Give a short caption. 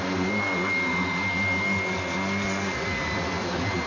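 Upright vacuum cleaner switched on.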